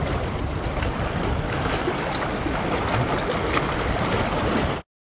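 Water washing and splashing over shoreline rocks, a steady rush that cuts off suddenly about five seconds in.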